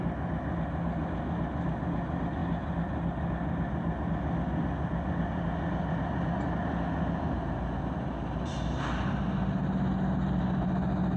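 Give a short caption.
Two BNSF diesel freight locomotives running as they approach and pass, their engines a steady drone that grows louder as they draw near.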